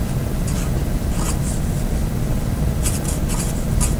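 Marker writing on paper: short scratchy strokes in a few bursts, over a low steady hum.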